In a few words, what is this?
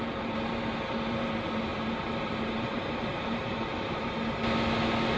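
extractor fan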